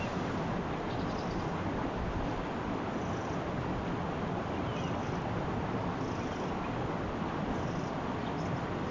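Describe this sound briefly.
Mountain stream rushing steadily over rocks.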